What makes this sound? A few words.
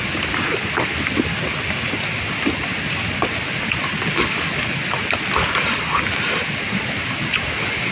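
leaves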